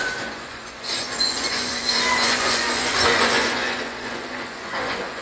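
Broken pavement chunks crash into a steel dump-truck bed from a Hidromek 140 excavator's bucket. High metallic squealing and scraping follows from about a half to three and a half seconds in as the excavator works, over the steady hum of its engine.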